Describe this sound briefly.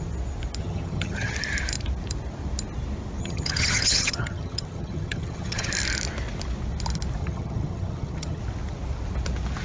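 A rod and reel playing a hooked carp: the reel's clutch ticks in short bursts as the fish takes line.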